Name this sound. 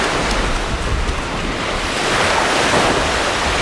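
ocean waves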